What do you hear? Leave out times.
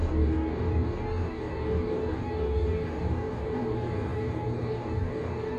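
Two-speed Mitsubishi elevator car travelling.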